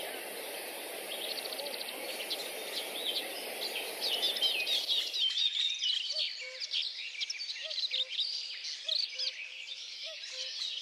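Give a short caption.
Chorus of many songbirds chirping and singing busily.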